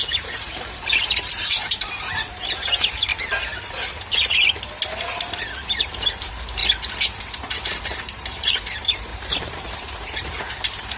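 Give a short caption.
Budgerigars chirping and chattering: many short, high chirps, scattered and overlapping throughout.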